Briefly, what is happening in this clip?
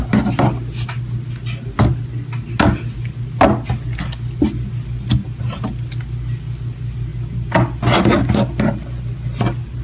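Thick white slime being kneaded, folded and stretched by hand, giving irregular sticky clicks and pops with a few longer squishing stretches, over a steady low hum.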